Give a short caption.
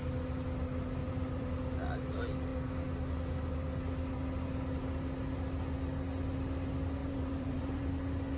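Truck engine and road noise heard from inside the cab at cruising speed: a steady low rumble with an engine drone that rises slowly in pitch as the truck gains speed.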